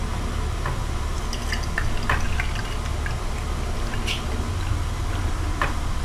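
Tea poured in a thin stream from a glass French press into a glass mug, splashing and dripping, with scattered sharp drips and a louder stretch about two seconds in.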